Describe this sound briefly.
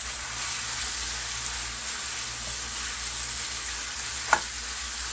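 Ground pork sausage sizzling in a nonstick frying pan: a steady frying hiss, with a few sharp clicks scattered through it.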